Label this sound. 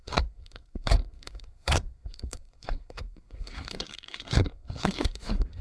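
slime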